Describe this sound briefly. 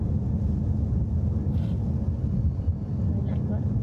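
A car driving on a wet road, heard from inside the cabin: a steady, loud low rumble of tyres and engine.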